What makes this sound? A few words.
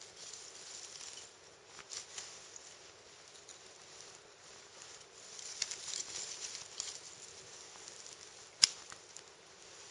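campfire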